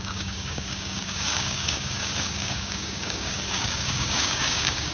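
Dry, ripe wheat stalks and ears rustling and brushing against the phone as it is pushed through the standing wheat, a steady dry crackling hiss.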